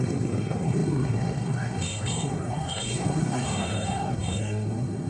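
Busy market street: the steady low running of nearby motorcycle and auto-rickshaw engines, with people's voices calling out over it from about two to four and a half seconds in.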